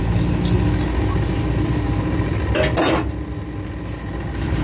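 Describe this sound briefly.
Metal spoon scraping and clinking against a ceramic serving dish as fried boondi are stirred through yogurt.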